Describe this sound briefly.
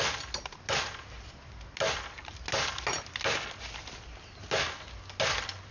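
Green bamboo being chopped.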